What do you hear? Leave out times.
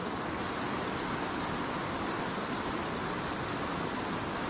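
Fast-flowing river rushing steadily.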